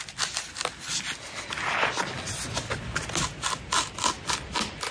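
Poplar bark being pried off a log with two steel tire irons: scattered sharp clicks and small cracks as the bark separates from the wood, with a few louder ones in the second half.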